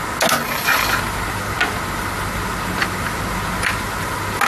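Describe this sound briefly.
Clicks and clunks from a Pioneer CT-F1000 cassette deck's door and transport as the door is ejected open and a cassette is handled and loaded.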